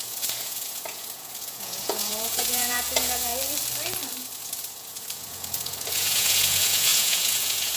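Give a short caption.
Garlic and red chili frying in butter in a stainless steel pan, sizzling steadily while a spatula stirs and clicks against the pan.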